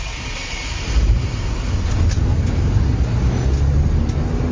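Old DL3000 tram running on street track: a low rumble from its nose-suspended traction motor and wheels, with a few sharp clicks. A high hiss fades away about a second in.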